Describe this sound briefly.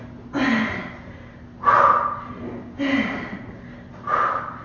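A woman breathing hard from exertion during jackknife push-ups on an exercise ball.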